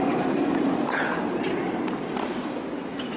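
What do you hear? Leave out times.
A tennis rally.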